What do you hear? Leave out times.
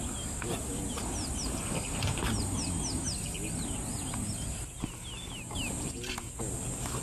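Bush ambience of a steady high insect buzz and a bird calling in repeated series of quick falling notes, with scattered sharp cracks and low grunting sounds from two spotted hyenas tearing into a fresh carcass.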